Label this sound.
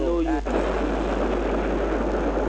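voice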